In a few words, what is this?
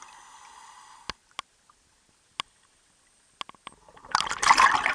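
scuba bubbles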